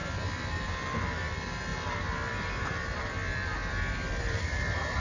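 Electric pet grooming clippers buzzing steadily as they trim the curly hair on a poodle's head.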